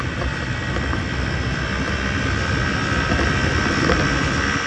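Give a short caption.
Arora motor scooter being ridden through traffic, its engine running under a dense low rumble of riding noise.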